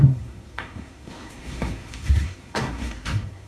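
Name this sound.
kerosene heater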